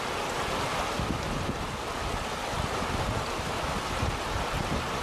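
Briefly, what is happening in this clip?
Fast-flowing glacial river rushing steadily, with gusts of wind buffeting the microphone.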